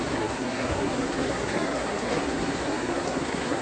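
Shallow river rushing over stones in small rapids, a steady rush of water.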